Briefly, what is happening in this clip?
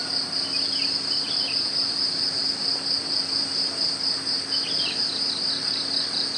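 Crickets trilling steadily in a fast, high-pitched pulsing chorus.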